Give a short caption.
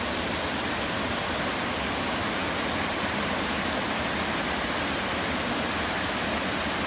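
Steady rushing of water cascading down Indian Creek Falls over sloping rock.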